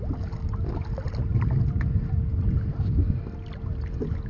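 Muffled low rumble of moving water around a camera held underwater beside a large wels catfish, with scattered small knocks and clicks and a faint steady hum.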